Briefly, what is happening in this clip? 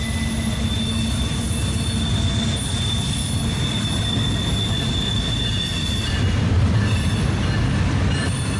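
Two freight trains passing at close range: a steady rumble of diesel locomotives and wheels on the rails.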